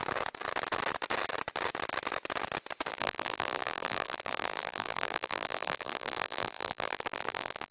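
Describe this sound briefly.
Ground firework fountain spraying sparks with a loud, dense crackle over a steady hiss, starting suddenly.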